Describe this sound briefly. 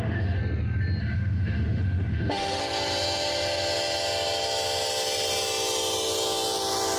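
Union Pacific diesel freight locomotive's multi-note air horn sounding for the grade crossing.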